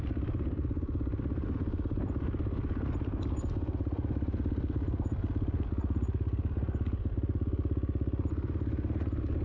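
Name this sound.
dirt bike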